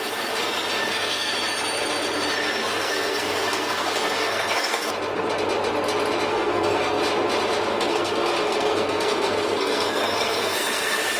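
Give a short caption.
Electric band saw running and cutting dried shark fin: a continuous harsh rasp with a squealing whine. Its high hiss drops away and returns several times as pieces are fed into and drawn off the blade.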